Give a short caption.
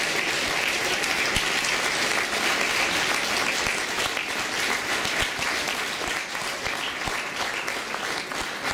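Audience applauding.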